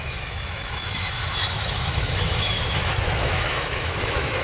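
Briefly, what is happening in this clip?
Airplane engine noise of a fixed-wing aircraft passing.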